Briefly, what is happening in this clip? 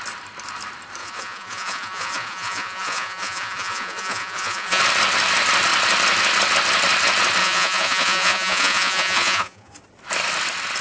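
Aster BR 52 model locomotive's chassis and valve gear running fast on compressed air: a dense, quick rattle of rods and motion with air hiss.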